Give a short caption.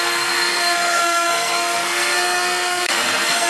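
Wood router on a home-built CNC machine running steadily with a high motor whine, its bit cutting a sign into a pine board.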